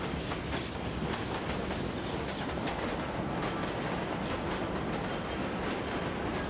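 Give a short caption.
Kawasaki R68A subway cars rolling into an elevated station, with a steady rumble and wheels clattering over the rail joints.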